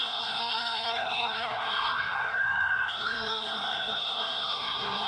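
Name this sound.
siren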